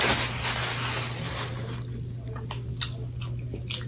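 A paper napkin rustles for about two seconds, then come soft eating sounds: chewing and small clicks of a plastic fork. A steady low electrical hum runs underneath.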